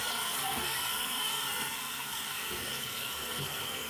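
Water running steadily from a bathroom sink faucet, the stream falling onto a small squirt-ring prank toy held under it to fill it.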